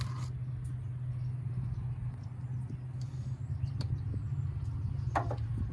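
A steady low hum, with a few faint clicks from a headlight bulb and its wiring connector being handled.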